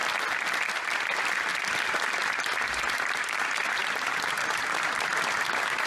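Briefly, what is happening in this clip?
Audience applauding a choir, a dense clatter of many hands clapping in a concert hall.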